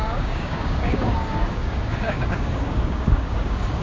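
Street noise through a phone's microphone: a steady low traffic rumble with a few brief voices near the start and about a second in, and a low thump a little over three seconds in.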